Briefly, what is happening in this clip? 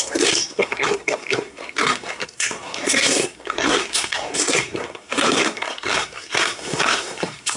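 Close-miked mouth sounds of eating tapioca-pearl bubble tea.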